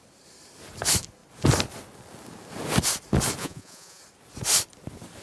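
Movement sounds from a martial-arts performer on a wooden stage floor: six short scuffs and swishes, uneven in spacing, from his steps and sweeping arms. The scuffs about one and a half and three and a half seconds in are the heaviest.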